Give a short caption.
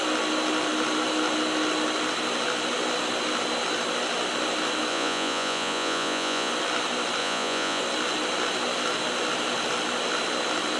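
Countertop blender motor running at speed, mixing a milky liquid mix of mashed potato and milk.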